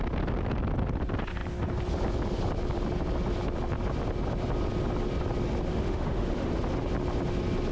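Small aluminum fishing boat under way on choppy water: heavy wind buffets the microphone over the steady drone of the boat's motor. The motor's hum holds one steady pitch from about a second in.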